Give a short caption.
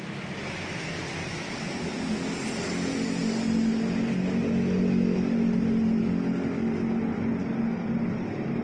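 Street traffic.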